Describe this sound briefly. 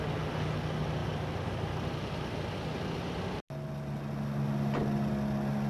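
Road traffic and idling vehicle engines: a steady engine hum.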